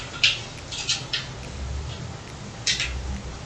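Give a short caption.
Coloured pencil sketching on sketchbook paper: a series of short, scratchy strokes, irregular and often in quick runs of two or three.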